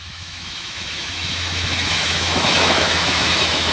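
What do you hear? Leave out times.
Alstom Coradia LINT diesel railcar passing over the crossing.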